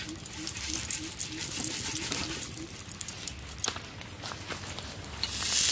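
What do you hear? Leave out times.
Oil crackling faintly on a hot grill plate as it is brushed on with a lemongrass stalk.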